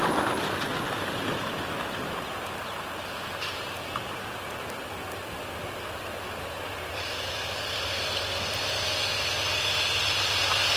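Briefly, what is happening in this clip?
Approaching train on a sharp curve, still out of sight.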